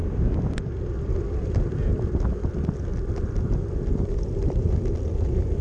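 Wind rushing over the microphone of a handlebar-mounted camera on a road bike riding along a tarmac lane, a steady low rumble with a few faint ticks.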